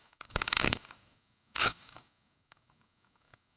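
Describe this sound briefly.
A few short mechanical clicks and rasps in near silence.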